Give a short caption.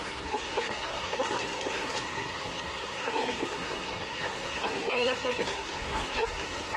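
Chickens clucking on and off.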